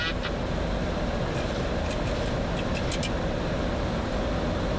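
Steady cockpit noise of a Boeing 737-800 on approach: airflow and engine noise. A pulsing warning tone, the autopilot disconnect alert, cuts off just after the start. A few faint clicks follow around the middle.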